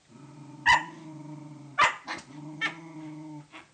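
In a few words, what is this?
dog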